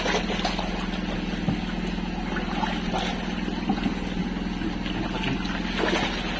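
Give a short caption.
A small boat engine runs steadily at idle, with a few sharp knocks against the wooden hull and some light water splashing alongside.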